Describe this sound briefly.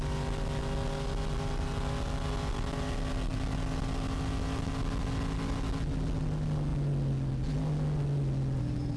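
TA2 race car's V8 engine at full throttle, heard from inside the cockpit.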